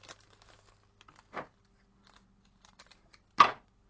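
Light clicks, taps and rustles of fly-tying materials being handled at the vise, with one sharper click about three and a half seconds in.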